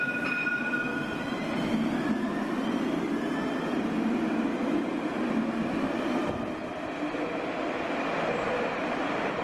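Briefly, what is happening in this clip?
Modern electric trams running through an underground station: a steady rolling rumble of wheels on rail with a faint rising whine from the motors, heard in several short cuts.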